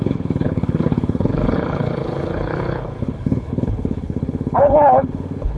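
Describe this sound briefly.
Motorcycle engine running on the move.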